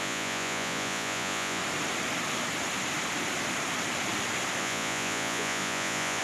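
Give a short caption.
Rushing water of a travertine cascade on the Krka river.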